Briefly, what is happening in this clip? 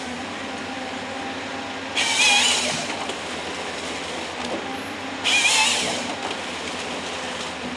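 Timberjack 1270C forest harvester running steadily under load.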